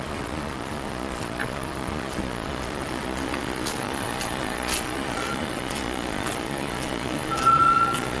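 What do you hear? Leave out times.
Steady street traffic noise.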